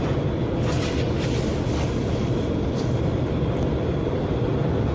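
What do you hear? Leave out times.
Automatic tunnel car wash heard from inside the car's cabin: a steady low rumble, with louder swishes now and then as water spray and soapy cloth strips hit the windshield.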